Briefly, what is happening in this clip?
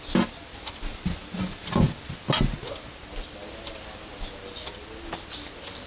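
Handling noise from hands working on an opened audio mixer: scattered small clicks and taps.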